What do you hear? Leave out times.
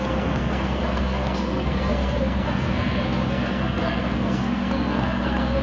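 Steady low rumble of vehicle engines running, with people's voices over it.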